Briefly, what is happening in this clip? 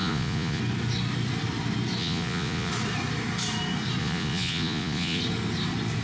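A steady low mechanical hum.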